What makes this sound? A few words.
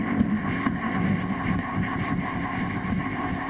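car engine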